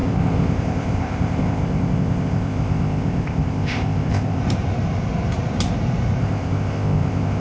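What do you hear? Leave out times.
Double-decker bus in motion, heard from the upper deck: a steady hum of engine and road noise through the cabin.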